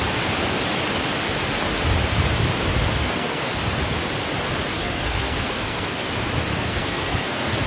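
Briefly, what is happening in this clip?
Steady loud hiss of wind through the woods.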